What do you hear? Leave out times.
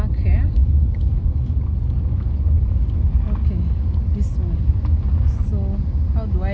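Steady low rumble of a car's engine and road noise heard inside the cabin while driving.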